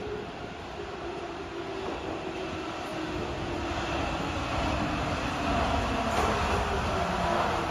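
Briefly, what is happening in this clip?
Soviet-built 81-71 metro train arriving at a station platform and slowing down. Its whine falls slowly in pitch while the low rumble of the wheels grows steadily louder as it approaches.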